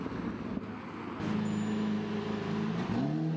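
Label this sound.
car engine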